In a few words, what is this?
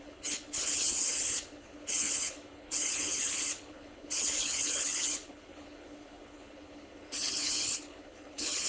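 airbrush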